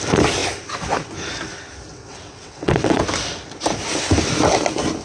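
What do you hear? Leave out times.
Plastic power-cable connectors and cables being handled at a modular computer power supply: scattered clicks and knocks with cable rustle in between.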